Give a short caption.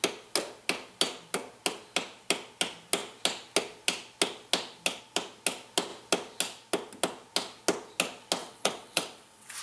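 A hammer tapping a bronze bushing into the bore of a 1943 Ford 9N tractor's governor arm.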